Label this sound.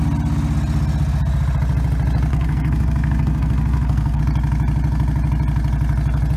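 motorcycle engine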